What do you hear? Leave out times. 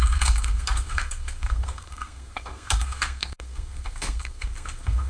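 Typing on a computer keyboard.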